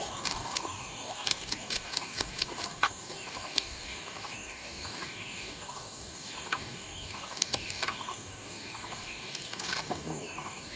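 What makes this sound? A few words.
knife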